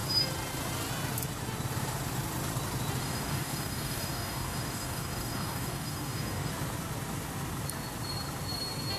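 Motorcycle-sidecar tricycles and other small vehicles running in slow, crowded traffic: a steady low engine rumble from many motors at once, with voices mixed in.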